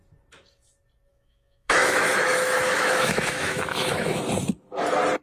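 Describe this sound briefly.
A loud, steady hiss-like noise from a recording played back over the courtroom speakers.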